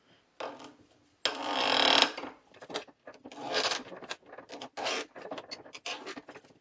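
Plywood flange scraping and rubbing against the steel jaws of a bench vise as it is worked. Two longer scrapes come about a half and one and a half seconds in, then a run of short, quick scraping strokes near the end.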